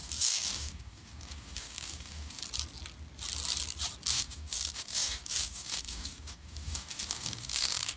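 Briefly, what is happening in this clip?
Long natural fingernails scratching the surface of a shopping bag, in quick, irregular bursts of short scratchy strokes.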